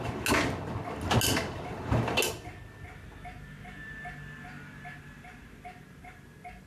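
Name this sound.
washing machine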